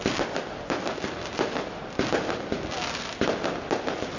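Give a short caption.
Fireworks display.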